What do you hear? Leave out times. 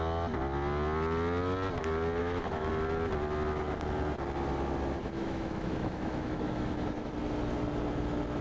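Ducati Streetfighter V4 engine accelerating hard.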